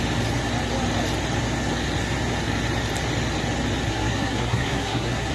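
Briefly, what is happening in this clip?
Engines of heavy machinery running steadily at a low, even drone, with no sharp knocks or changes.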